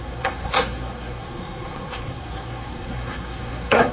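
Metal spark plug wrench clicking and tapping against the new spark plug of a Husqvarna 223L string trimmer as the plug is snugged tight. There are two sharp clicks in the first second, a couple of fainter ticks after that, and a louder clack near the end, all over a low steady hum.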